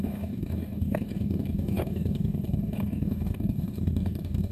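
ATV engine running steadily, with a few sharp knocks and clatters over it.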